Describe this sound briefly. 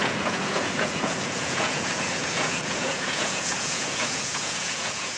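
Steam locomotive Ty3-2 working past with a train: its exhaust, steam hiss and rattling wheels and running gear.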